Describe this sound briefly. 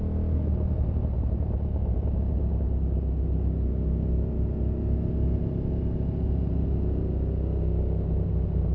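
Motorcycle engine running under way with wind rush, its pitch rising and falling with the throttle.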